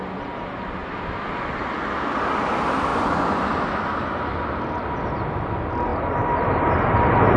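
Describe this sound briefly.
Boeing 787-8's two GE GEnx turbofan engines at takeoff thrust, growing steadily louder as the airliner lifts off and climbs toward the listener, with a steady high whine running through the jet noise.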